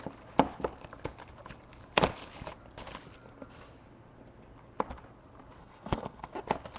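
Hands handling and opening a cardboard trading-card box: a scattered series of short taps and knocks against the table, the loudest about two seconds in, with faint rustling between them.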